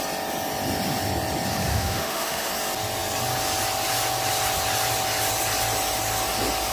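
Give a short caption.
Electric pressure washer running: a steady motor-and-pump whine and buzz under the hiss of the water jet spraying onto stone. It starts suddenly and cuts off suddenly, as the trigger is squeezed and released.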